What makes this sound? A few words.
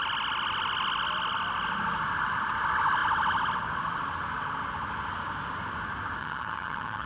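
fire engine siren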